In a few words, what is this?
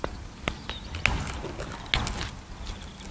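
dog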